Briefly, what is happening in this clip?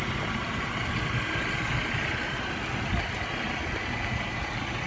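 Street traffic.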